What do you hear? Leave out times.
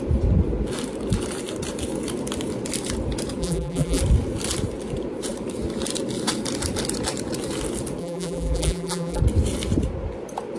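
Packets of jewelry findings and beads crinkling as they are handled and sorted, with many light clicks and a few louder knocks.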